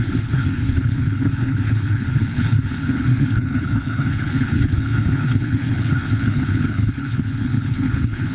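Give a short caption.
Steady rumble and hiss of a dog sled's runners sliding over snow, heard through a camera mounted on the moving sled.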